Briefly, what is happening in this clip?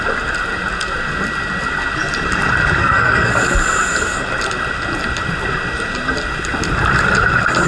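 Scuba diver breathing through a regulator, heard from inside a GoPro housing.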